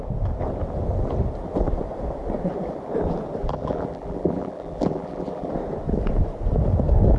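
Footsteps crunching on loose gravel as two people walk, with low rumbling wind and handling noise on the microphone, stronger near the start and end.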